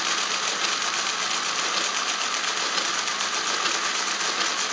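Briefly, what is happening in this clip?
Friden STW-10 electromechanical calculator running an automatic long multiplication: its motor-driven gear train and carriage cycling in a rapid, steady, even clatter.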